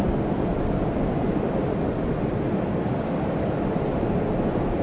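Steady low rumble of a large COSCO Shipping container ship under way, mixed with water wash and wind on the microphone.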